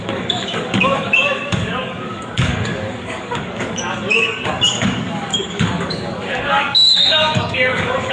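A basketball dribbled on a hardwood gym floor, with sharp bouncing knocks, short sneaker squeaks and spectators' voices echoing in the large hall. A sudden loud high-pitched sound, the loudest thing here, comes about six and a half seconds in.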